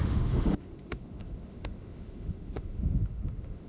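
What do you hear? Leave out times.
A pump inflating an inflatable stand-up paddleboard through a hose in its valve.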